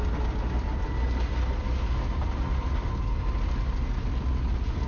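Cabin noise of a Selis Balis three-wheeled electric car driving in heavy rain: a steady low rumble under a dense hiss of rain and wet tyres, with a faint steady whine.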